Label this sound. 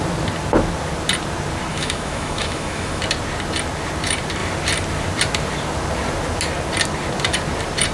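spark plug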